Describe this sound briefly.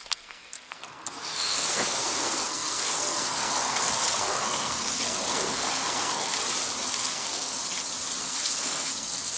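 A hand scraper rasping grease and grime off a truck's frame and engine bay, in irregular runs of quick strokes.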